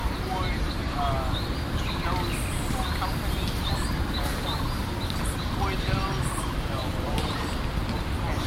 At the university, Bird sounds, Goose calls, pigeon
Taipei City, Taiwan, 4 March, 16:30